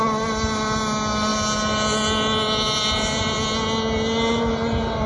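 Bonzi Sports 47 Skater gas RC catamaran's two-stroke engine running at speed with a steady high-pitched whine, dropping a little in loudness about half a second in as the boat moves away.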